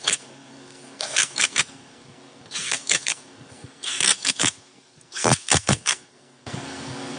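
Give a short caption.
Sharp clicks and taps in quick clusters of three or four, five clusters in all, over a low steady hum that drops out for most of the stretch.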